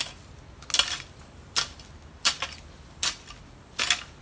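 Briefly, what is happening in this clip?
Long bamboo-handled garden tool striking and scraping the soil.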